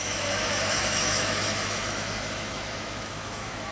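A motor vehicle passing on a road: a rushing sound that swells about a second in and then slowly fades away.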